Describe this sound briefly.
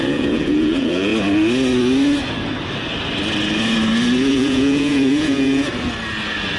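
Husqvarna TC250 two-stroke motocross engine at full throttle, heard from an onboard camera.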